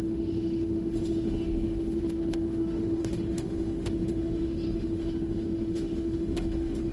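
Airbus A330-200 passenger cabin noise while the airliner taxis: the jet engines and airflow make a steady low rumble with a steady hum on top, heard from inside the cabin.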